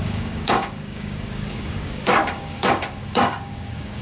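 Mallet striking the metal body of an old V-twin air compressor during disassembly: one sharp knock, then three more in quick succession about half a second apart, some leaving a short metallic ring.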